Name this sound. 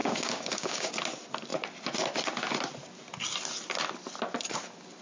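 flour bag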